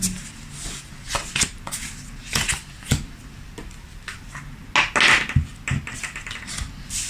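Small squares of cardstock being set down and slid about on a cardboard mat by hand: scattered light taps and brief papery scrapes, the loudest about four and a half seconds in.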